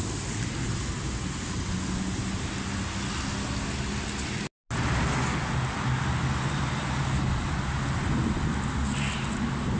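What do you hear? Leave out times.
Steady hum of vehicle engines and road traffic, with a low engine drone underneath.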